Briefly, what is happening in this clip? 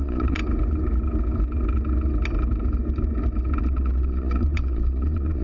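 Handlebar-mounted camera riding on a fixed-gear bicycle over city asphalt. Its microphone picks up a steady, heavy rumble of wind and road vibration through the bike, with a hum over it and frequent small clicks and rattles.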